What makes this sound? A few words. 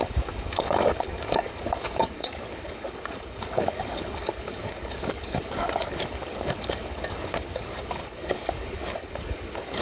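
food handling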